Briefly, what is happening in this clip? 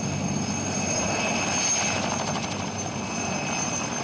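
Mil Mi-2 helicopter hovering and manoeuvring low: the steady high whine of its twin Isotov GTD-350 turboshaft engines over the running noise of the rotors.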